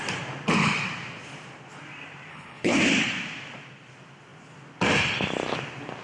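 Three sharp slaps and thuds, about two seconds apart, each echoing in a large hall: an aikido partner's breakfalls landing on tatami mats as he is thrown.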